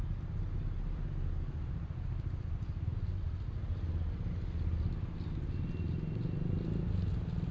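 City street ambience: a steady low rumble of motor traffic.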